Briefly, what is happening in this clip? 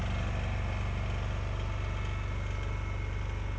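John Deere 140 garden tractor's single-cylinder Kohler engine running steadily under load while pushing snow with its front blade.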